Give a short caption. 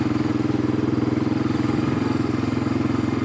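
ATV engine running at a steady speed while being ridden, a constant engine drone with no revving up or down.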